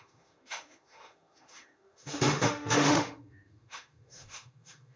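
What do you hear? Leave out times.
Kitchen handling sounds as a metal cake pan is lifted off a cake turned out onto a plate.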